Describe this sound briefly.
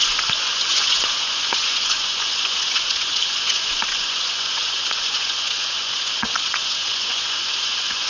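Steady hiss of rain falling onto a shallow, rocky stream, mixed with the rush of the stream's water over the stones. A few small ticks are scattered through it.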